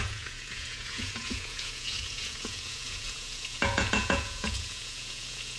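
Diced raw chicken sizzling as it hits hot oil in an Instant Pot's stainless steel inner pot on the sauté setting. About four seconds in, a wooden spatula knocks and scrapes against the pot a few times over the steady sizzle.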